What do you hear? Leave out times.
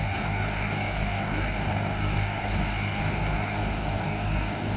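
Mahindra Arjun 555 DI tractor's diesel engine running steadily under load, driving an NVT multicrop thresher that hums as it threshes crop fed in by hand.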